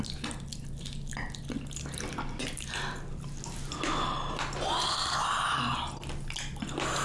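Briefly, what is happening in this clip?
Close-miked wet chewing and squishing of juicy blackberries, with many sticky mouth clicks and smacks over a steady low hum.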